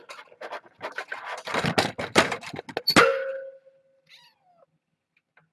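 Clattering, scraping and knocking against the camera and its cables, ending a little over three seconds in with a sharp knock that rings briefly. About a second later a kitten gives one short meow that falls in pitch.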